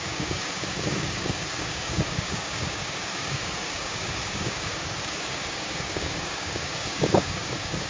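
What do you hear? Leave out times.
Fairly strong onshore wind buffeting the microphone over the steady wash of small surf breaking on a sandy beach, with a few sharper gusts.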